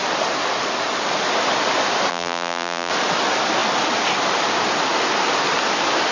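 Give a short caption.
Steady rushing of flowing river water.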